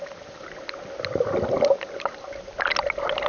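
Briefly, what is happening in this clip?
Muffled underwater sound from a camera submerged in shallow sea water: swells of low sloshing rumble as the camera moves through the water, scattered sharp clicks and crackles, and a steady low hum.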